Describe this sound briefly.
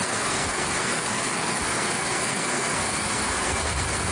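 Outdoor ambience: insects droning steadily in thin high tones over a rushing noise.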